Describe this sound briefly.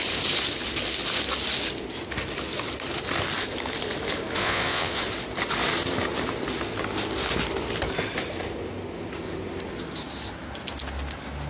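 Plastic bubble wrap being handled and pulled off a package, crinkling and rustling unevenly with scattered sharp crackles.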